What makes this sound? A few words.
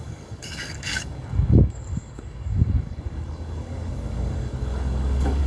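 engine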